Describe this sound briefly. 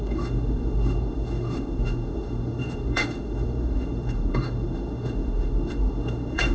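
Metal fork stirring seasoned flour on a ceramic plate, scraping softly with scattered clinks against the plate, a few of them sharper, over a low steady background hum.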